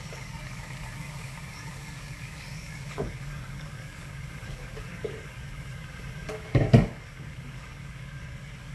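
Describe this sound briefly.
Raw chicken pieces sizzling faintly in hot oil in a frying pan as they are dropped in by hand.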